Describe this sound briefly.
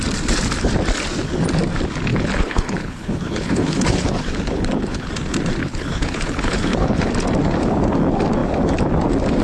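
Mountain bike riding down a dirt singletrack: tyres rolling and the bike rattling with many small knocks over the rough trail, with steady wind noise buffeting the helmet camera's microphone.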